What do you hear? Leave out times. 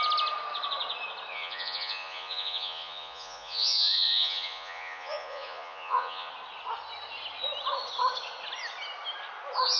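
A chorus of wild birds calling and singing over a steady background hiss.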